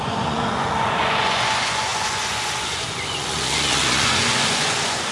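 A semi-truck pulling a curtain-side trailer driving past: engine hum and tyre noise grow louder to a peak about three and a half seconds in, then fade as it goes by.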